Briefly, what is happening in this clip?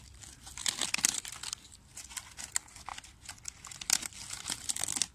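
Dry, papery birch bark being torn and peeled by hand off a rotting fallen log, crackling and ripping in irregular spurts.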